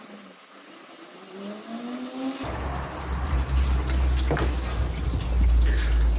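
Coolant running out of the Toyota Hilux radiator's opened drain plug and splashing into a container. A steady low rumble starts suddenly about two seconds in, with a single sharp click a couple of seconds later.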